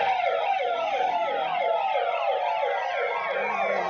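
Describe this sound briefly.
Several sirens sounding together, their rapid falling sweeps overlapping, over one steady held tone. They are sounded as the signal of a COVID mask-awareness campaign.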